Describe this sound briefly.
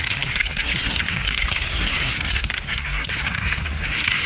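Motorcycle riding along, its engine running steadily under an even rush of wind noise on the bike-mounted microphone.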